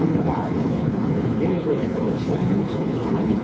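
Steady cabin noise inside an Airbus A319 during its climb-out: the deep, even rush of the engines and airflow heard through the fuselage. A faint public-address voice sits over it.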